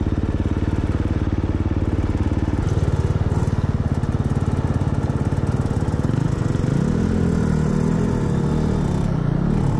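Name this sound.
dirt bike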